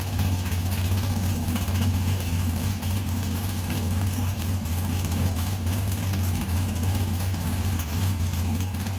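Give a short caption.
Front-engine dragster's carbureted V8, with a tunnel-ram intake and twin carburetors, running at a steady, loud idle with no revving.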